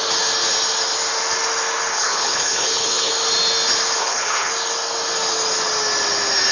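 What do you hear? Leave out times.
Redstone plunge-cut circular saw starting up and cutting through a melamine panel along its guide rail, on the full-depth final cut after a shallow scoring pass.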